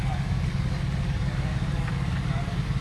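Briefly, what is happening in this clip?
Heavy-haulage truck diesel engines running in a low, steady drone as a long multi-axle abnormal-load trailer moves past.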